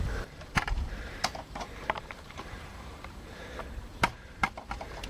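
A dozen or so scattered light clicks and taps of handling noise, irregular, with a low rumble in the first half-second.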